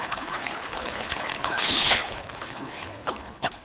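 Theatre audience laughing, with a short hiss-like burst about two seconds in and a few sharp clicks near the end.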